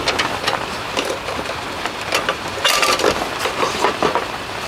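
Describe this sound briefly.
Steady rain on a polycotton tent roof.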